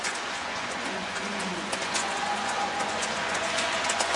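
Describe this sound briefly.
Steady rain.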